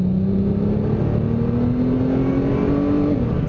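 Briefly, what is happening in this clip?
Nissan GT-R's twin-turbo V6 heard from inside the cabin, accelerating with the revs climbing steadily.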